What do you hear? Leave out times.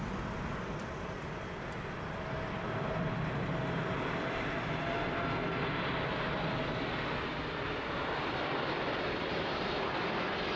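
Four GEnx turbofan engines of a Boeing 747-8F freighter on final approach: a broad rumble with a steady whine, growing steadily louder as the aircraft comes closer.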